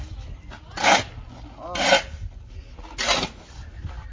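A steel shovel scraping into a heap of sand on hard ground, four scooping strokes about a second apart.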